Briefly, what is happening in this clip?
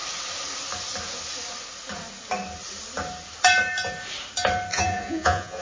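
Tomato and spice masala sizzling in a metal pot.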